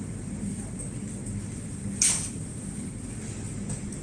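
Steady low background hum, with one short, sharp scraping click a little past two seconds in.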